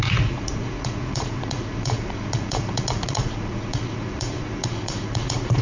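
Irregular clicking from computer input, a few sharp clicks a second, over a faint steady low hum, with one heavier knock a little before the end.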